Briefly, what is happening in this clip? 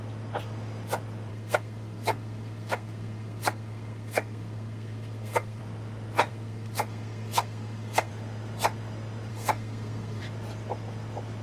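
Kitchen knife cutting daikon radish on a plastic cutting board.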